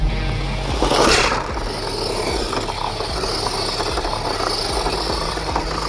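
1:10-scale Wing 2 Super Speed 7 RC drift car with a brushless motor, driving, its electric drivetrain running steadily. There is a loud surge about half a second in.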